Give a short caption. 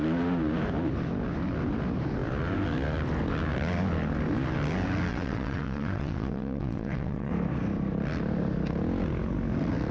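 Dirt bike engine at race revs, heard close up from the rider's own bike: a continuous loud drone whose pitch keeps rising and falling as the throttle opens and closes through the corners and jumps.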